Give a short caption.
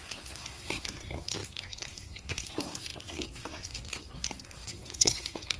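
Puppies eating soft meaty chunks from a plate: faint wet chewing, lapping and small clicks of teeth and food on the plate.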